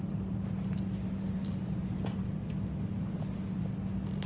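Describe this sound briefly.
Biting and chewing of large hoagie sandwiches, with scattered short mouth clicks and smacks, over a steady low hum.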